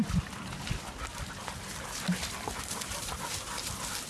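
Airedale terriers moving about off-leash: two short, low dog sounds just after the start and another about two seconds later, over faint scuffling.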